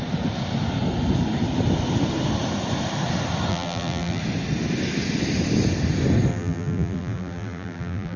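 Wind buffeting the microphone with a heavy, gusting rumble, over the hiss of ocean surf washing up the beach. The surf hiss drops away about six and a half seconds in.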